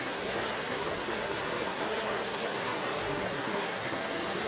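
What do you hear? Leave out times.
Floodwater rushing, a steady even noise that holds unchanged throughout.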